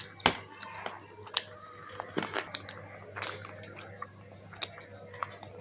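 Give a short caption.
Baby mouthing and gumming a small plastic earbuds case: soft wet smacking and sucking with scattered little clicks of plastic.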